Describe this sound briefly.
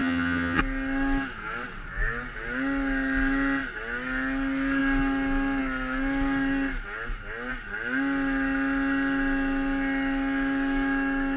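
Polaris Axys RMK two-stroke snowmobile engine in deep powder.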